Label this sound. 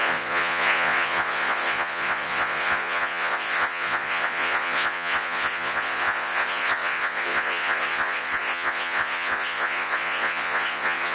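applause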